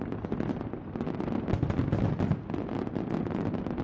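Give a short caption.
Fireworks display: a dense, continuous barrage of shell bursts and rapid bangs.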